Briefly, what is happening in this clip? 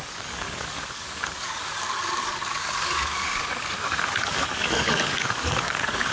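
Motorcycle on the move: steady engine and road noise with wind rushing over the microphone.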